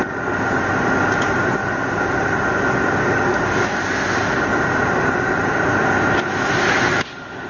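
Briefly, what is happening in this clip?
Steady industrial machinery hum in a factory bay, carrying a persistent high whine.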